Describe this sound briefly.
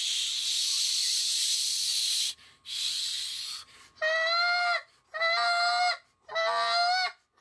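Air forced hard through the teeth with no call, four long hisses that each rise in pitch as the tongue curls up from the buzz position toward the tighter train position, raising the air pressure.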